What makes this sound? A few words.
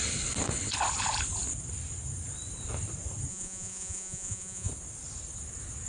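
water splashing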